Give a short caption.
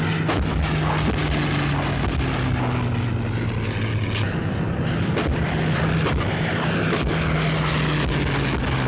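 Piston aircraft engines of diving Hawker Hurricane fighter-bombers, a steady drone whose pitch slowly rises and falls as the aircraft swoop.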